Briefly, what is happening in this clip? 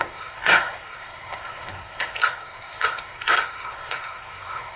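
Small metal toggle clasps on a rooftop tent shell being fastened one after another: scattered sharp clicks and knocks.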